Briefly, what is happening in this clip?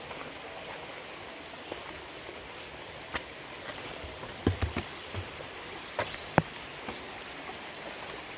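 Small creek running steadily under a wooden footbridge.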